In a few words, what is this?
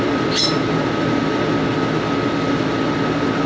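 cockatiel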